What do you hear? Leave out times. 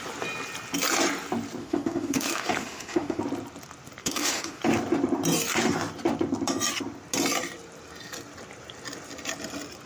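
A metal spatula scraping and clinking against a metal pan as a simmering fish curry is stirred. The strokes come in three spells.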